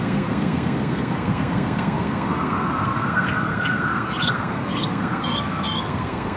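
Drone motors whining over a steady rushing noise, the whine rising in pitch around the middle and falling back as the throttle changes. Short high chirps sound in the second half.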